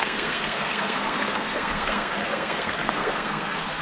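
Small moorland river running steadily, an even rush of flowing water.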